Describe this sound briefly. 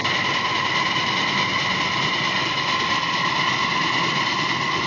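Live-steam scale Climax geared locomotive.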